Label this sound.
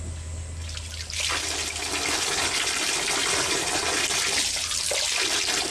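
water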